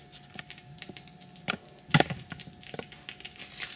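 Fingers picking apart expanding spray foam and crinkling masking tape: faint scattered crackles and tearing, with a couple of sharper snaps about halfway through. The foam is not yet fully cured inside.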